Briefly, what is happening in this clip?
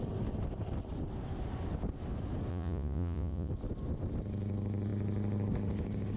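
Scania R650's V8 diesel engine driving along at road speed.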